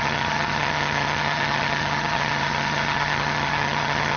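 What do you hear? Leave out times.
Kubota-based tractor engine idling steadily.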